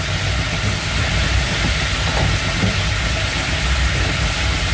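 Garlic cloves frying in melted butter in a stainless steel pan: a steady sizzling hiss.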